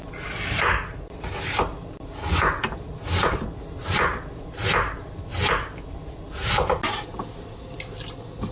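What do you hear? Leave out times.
Kitchen knife chopping on a wooden cutting board: about eight steady strokes.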